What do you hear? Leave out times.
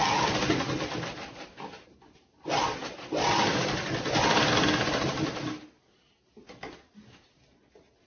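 Sewing machine stitching a neckline in short runs.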